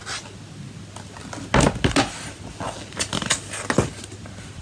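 A picture book being handled and its page turned: two sharp paper rustles about two seconds in, then a few fainter rustles and taps.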